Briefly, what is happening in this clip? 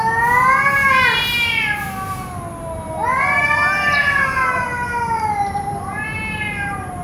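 Cats yowling at each other in a standoff: a string of long, drawn-out, wavering howls that rise and fall in pitch. This is the threat yowling cats make when they square off over territory.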